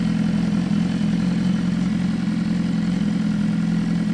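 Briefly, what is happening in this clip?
BMW S1000RR inline-four superbike engine.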